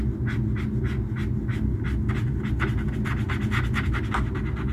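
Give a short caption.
A pen scratching on sketchbook paper in quick, repeated colouring-in strokes, over a steady low hum.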